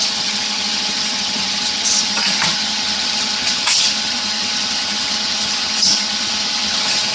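Steady electrical hum from a sewer inspection camera rig, with a handful of short scraping rustles as the camera's push cable is drawn back through the drain pipe. The loudest scrapes come about three and a half and five and a half seconds in.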